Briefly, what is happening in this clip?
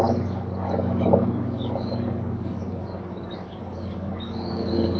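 Small birds chirping and calling over and over in short high notes, some rising and some falling, over a low steady background hum.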